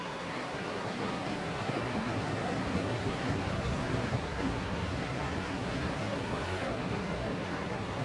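Steady rush of large ocean waves breaking on a big swell. It drops away abruptly shortly before the end.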